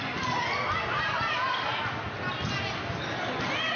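Indoor volleyball rally: the ball being set and hit, with many voices of players and spectators calling out, echoing in a large gymnasium.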